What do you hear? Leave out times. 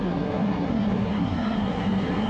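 Diesel engine of a heavy farm machine running steadily.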